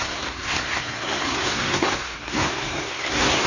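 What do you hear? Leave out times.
Plastic packaging crinkling and rustling as it is handled and pulled open by hand.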